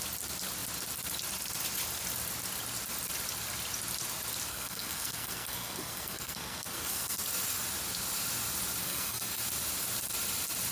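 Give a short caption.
Steady rain falling, with many individual drops ticking sharply close by.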